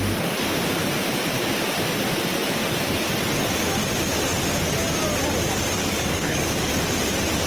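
Waterfall pouring over a broad rock ledge into a shallow pool: a steady, unbroken rush of falling water.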